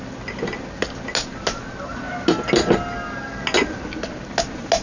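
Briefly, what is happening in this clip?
Glass canning jars knocking on a tabletop and clinking together as green beans are packed into them: a run of sharp separate clinks.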